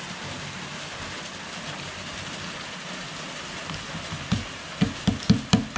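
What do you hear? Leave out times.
A steel pick scraping and picking at the thick rust crust on the iron of a dug-up Civil War Burnside carbine, in short bursts of quick clicks and scrapes several times over a steady hiss.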